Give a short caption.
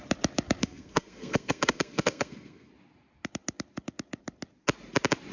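Norse Rocket firework bursts.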